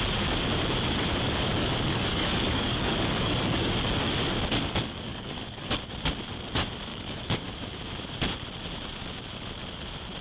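Loud wind noise buffeting the microphone of a camera on a moving vehicle at road speed. About four and a half seconds in it eases, and a handful of sharp pops and clicks follow.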